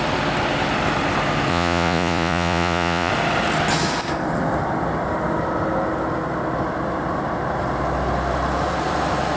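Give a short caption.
A train running with a steady engine drone and hiss.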